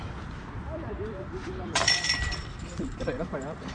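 A disc striking a metal disc golf basket about halfway through, a single sharp chink with a short metallic ring. Faint voices talk quietly around it.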